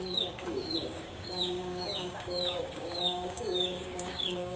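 A run of short, high-pitched peeping calls, each falling in pitch, about two to three a second, over a low steady hum that starts and stops.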